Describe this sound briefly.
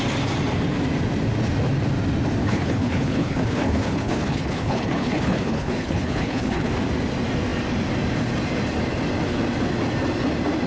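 A CSX intermodal freight train's double-stack well cars and trailer flatcars rolling steadily past: a continuous rumble with the clatter of wheels over the rail joints.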